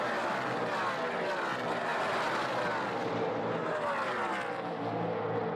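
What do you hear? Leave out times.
A pack of NASCAR race trucks' V8 engines running at full speed past the stands, engine notes sliding down in pitch one after another as each truck goes by.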